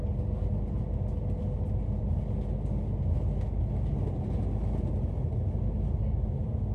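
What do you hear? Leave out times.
Cabin sound of a Dennis Enviro500 MMC double-decker bus under way: engine and drivetrain running steadily with road noise.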